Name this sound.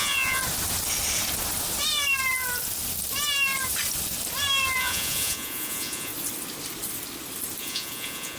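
cat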